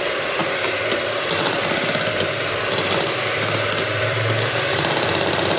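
Electric hand mixer running steadily, its beaters whipping stiff egg-white meringue as egg yolks are added. A fast, even clicking comes in during the last second or so.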